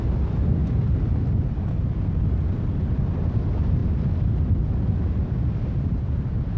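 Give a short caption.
Strong gusty wind buffeting the microphone in a steady low rumble, over the wash of heavy swell breaking on the shore rocks.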